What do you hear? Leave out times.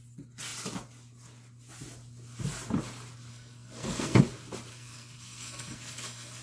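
Cardboard shipping box being torn open and tipped out, the boxed camera kit sliding out of it: scattered rustles and thumps.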